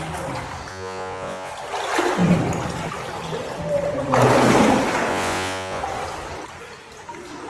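Running water trickling and splashing, swelling louder about two seconds in and again from about four to six seconds in.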